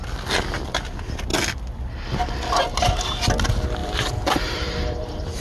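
Scattered clicks and knocks of hard plastic and hand handling as a removable cup holder insert is taken out of a car's centre console, over a low rumble.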